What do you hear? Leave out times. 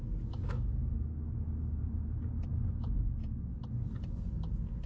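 In-cabin sound of a Volkswagen Golf 8 driving at town speeds, its 1.5 TSI four-cylinder petrol engine and tyres making a steady low rumble that swells in stretches under load.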